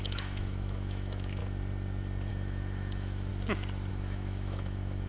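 Wood lathe running steadily, a constant hum made of a stack of low tones, with a few light knocks and scrapes of things being moved about on a workbench.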